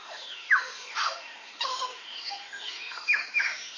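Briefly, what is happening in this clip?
A mixed chorus of many songbirds calling and singing at once, with dense overlapping chirps, whistles and short falling notes; tui, bellbirds, kākā, thrushes and starlings are among the birds feeding in the tree.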